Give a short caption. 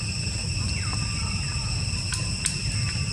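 Steady high-pitched drone of insects, several tones held together, over a low rumble.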